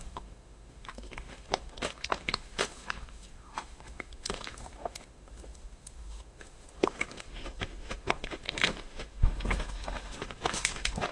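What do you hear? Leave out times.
Close-miked eating of ice cream cake: a metal fork cutting into the frozen cake and mouthfuls being bitten and chewed.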